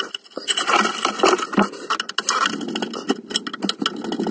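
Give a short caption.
A tangle of thin alarm cables being handled and pulled by hand: irregular rustling and scraping of wires, with small sharp clicks.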